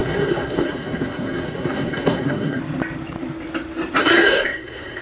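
Hot cooking water poured from a saucepan into a stainless-steel sink to strain boiled broad beans, a low rushing splash that fades out after about three seconds. A sharp metal clank of the pan comes about four seconds in, over a faint steady hum.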